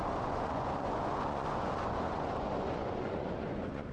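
Tyre and wind noise from a camera mounted by a Subaru Forester Wilderness wheel on Yokohama Geolandar tyres as the car drives over a rough road: a steady rushing noise, heaviest in the low end, that eases a little near the end.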